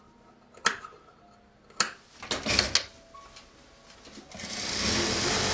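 Three sharp snips of tailor's shears about a second apart, clipping notches into a jacket's seam allowance, then the rustle of the padded jacket being moved. Near the end an industrial sewing machine runs fast for about two seconds, stitching a seam.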